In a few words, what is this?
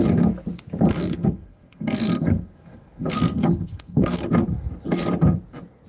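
ratchet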